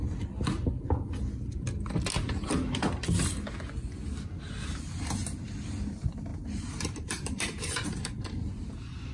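Scattered sharp clicks and knocks of a plastic hotel keycard and door hardware being handled, the loudest a couple of seconds in, with a keycard pushed into the room's power slot in the second half, over a low steady hum.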